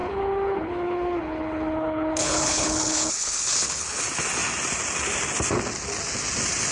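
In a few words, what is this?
firework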